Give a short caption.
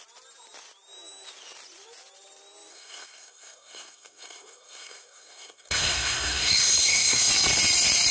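Handheld rotary tool with a small ball burr grinding and engraving a clam shell in quick repeated strokes, its whine dipping in pitch each time the burr bites.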